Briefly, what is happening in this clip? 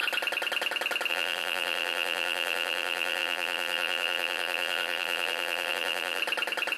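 Flame-licker vacuum engine running at a fast, steady speed, its flame-gulping valve and piston giving a rapid, even pulsing beat.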